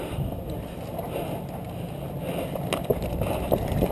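Low rumble of wind and movement noise on a head-mounted camera, with footsteps on packed dirt and a single sharp click about three seconds in.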